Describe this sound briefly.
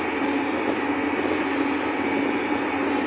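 Tractor's diesel engine running steadily at one constant pitch, heard from inside the cab while it drives along a dirt track.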